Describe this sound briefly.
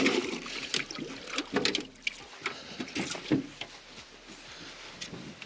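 Water splashing in a boat's live well as a bass is put into it, with scattered knocks and bumps of handling on the boat.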